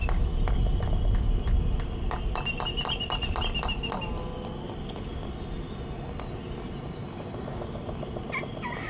Sand Island ... Midway Atoll ... laysan albatross dancing ... Sony ECM 959 one point stereo mic to Sony Minidisk ... background noise ...